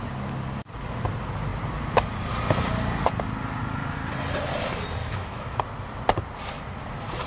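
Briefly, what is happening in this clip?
A cleaver chopping into the husk of a young green coconut.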